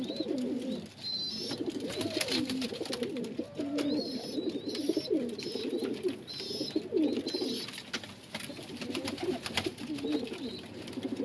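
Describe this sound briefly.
Several domestic pigeons cooing over one another without a break, the deep warbling coos of males in a loft fight, with scattered sharp taps and scuffles.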